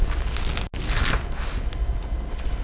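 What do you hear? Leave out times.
Crinkling rustles of a diamond painting canvas being handled, in a few separate bursts.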